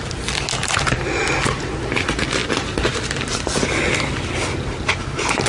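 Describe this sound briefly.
Paper and sticker sheets rustling and crinkling as they are handled, with scattered light clicks and taps.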